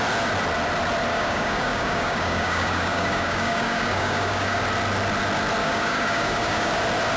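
Onboard sound of a 602 cc dirt-track race car's engine running hard at a steady high pitch, wavering slightly up and down, over constant wind and road noise.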